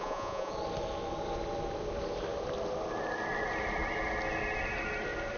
Forest jungle nature dark Atmo
Ghost, Movie, Outdoor, Birds, nature, Strange, Fantasy, ambience